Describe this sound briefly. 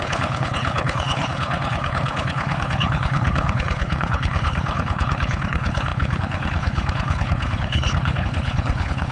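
Two-wheel walking tractor's single-cylinder diesel engine chugging steadily under load as it pulls a plough through dry soil.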